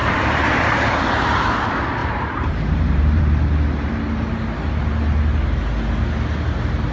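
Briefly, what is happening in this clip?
Street traffic.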